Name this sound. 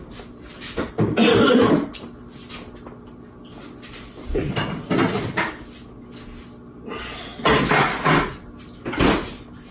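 cutlery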